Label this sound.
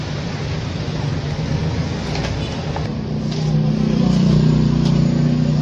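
vehicle engine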